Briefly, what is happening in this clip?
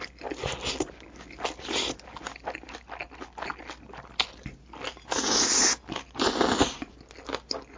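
Close-miked eating of spicy jjolmyeon (chewy cold noodles) with green onion kimchi: several loud slurps of noodles, with wet chewing and crunching clicks between them.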